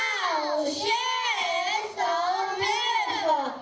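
Young children singing into stage microphones, their voices in long sliding notes, dropping away briefly near the end.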